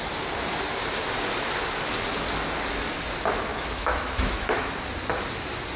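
Steady hiss of rain, with a quick run of about five sharp knocks from footsteps on a hard floor midway through.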